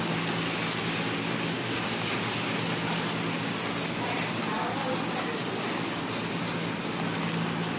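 Steady crackly hiss with a low continuous hum, and under it the soft, muffled hoof falls of a horse trotting on sand arena footing.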